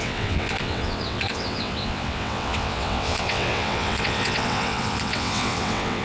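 A string of short, irregularly spaced clicks from buttons being pressed on an XP Deus II metal detector's WS6 module as its settings are stepped down, over a faint low rumble. A bird chirps faintly about one and a half seconds in.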